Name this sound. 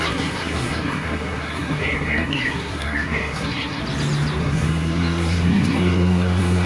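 birds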